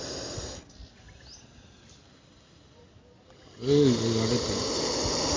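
Spectacled cobra hissing with its hood spread in a defensive display: a soft short hiss at the start, then a loud breathy hiss lasting about two seconds from about three and a half seconds in, with a brief low tone as it begins.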